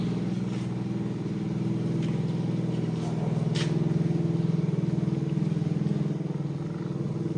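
A steady low engine hum, with one sharp click about three and a half seconds in.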